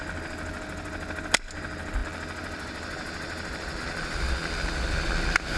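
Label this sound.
shotgun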